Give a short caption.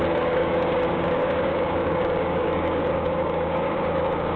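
Peterbilt truck's diesel engine through straight-pipe exhaust, heard from outside the cab, running loud under way.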